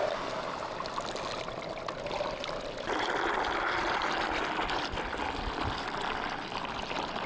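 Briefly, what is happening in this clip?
A stream of water poured into a shallow metal pan around lidded clay pots, splashing and trickling as the pan fills.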